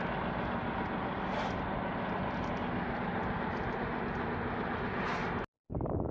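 Steady road and engine noise heard inside the cabin of a 2014 Ford Econoline E-250 van driving on a paved road. It cuts off abruptly near the end, and gusty wind buffeting the microphone follows.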